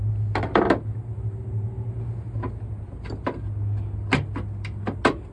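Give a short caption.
Scattered metallic clicks and taps of a ratchet with a socket extension and a loosened bolt being worked out of a car's front bracket.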